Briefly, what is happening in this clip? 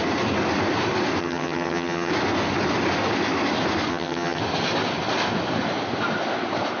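A long freight train of hopper wagons, hauled by an EF66 electric locomotive, passing close at speed. Its wheels rumble and clack steadily over the rail joints.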